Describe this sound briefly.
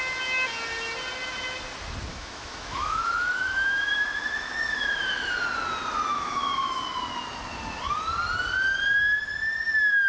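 Fire engine sirens passing.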